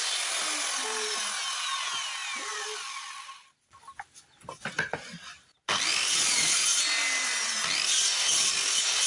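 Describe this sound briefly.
Electric circular saw running and cutting wood.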